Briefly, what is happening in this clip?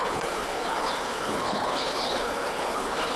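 Small birds chirping repeatedly in short high notes over a steady outdoor hiss.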